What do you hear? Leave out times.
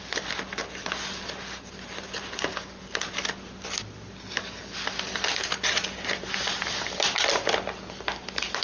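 Paper backing being peeled off self-adhesive shelf liner and the sheet handled: irregular crinkling and rustling of paper and plastic film.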